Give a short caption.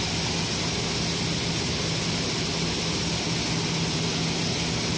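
Grain cleaning machine running with grain flowing across its sieve deck: a steady mechanical rushing noise with a low hum underneath.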